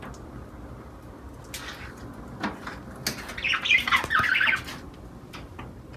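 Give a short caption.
Budgerigars chattering and squawking in short scattered bursts.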